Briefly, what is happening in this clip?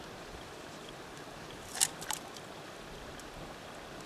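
Steel body-grip beaver trap and its chain clinking as they are lifted out of icy water.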